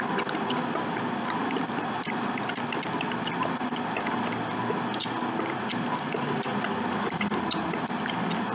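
Kittens suckling at a bottle teat: quiet, irregular wet clicks and smacks from their mouths, a few a second, coming more thickly near the end.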